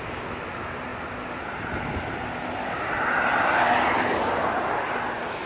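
A passing vehicle: its rushing noise swells to a peak about three and a half seconds in, then fades away.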